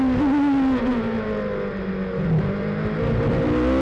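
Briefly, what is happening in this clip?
Onboard sound of the HPD ARX-03a LMP1 prototype's twin-turbo V6 racing engine.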